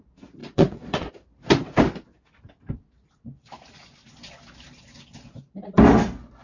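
Water running from a kitchen tap and splashing, after a few short knocks of handling. A loud splash comes about five and a half seconds in.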